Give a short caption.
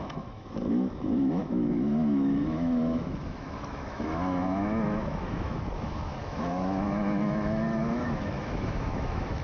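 Dirt bike engine revving hard and falling back again and again as the throttle is opened and closed, its pitch sweeping up through each burst.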